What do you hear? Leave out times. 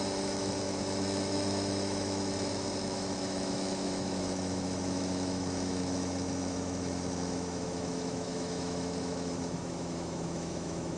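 Cirrus SR22's six-cylinder Continental piston engine and propeller droning steadily, heard inside the cabin on final approach.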